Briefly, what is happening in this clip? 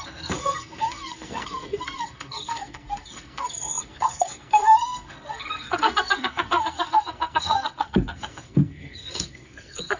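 Blue heeler (Australian cattle dog) whining and crying in a string of short, wavering, high-pitched calls, with runs of rapid yips: excited greeting noises.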